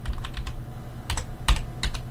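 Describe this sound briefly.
Computer keyboard keys being pressed.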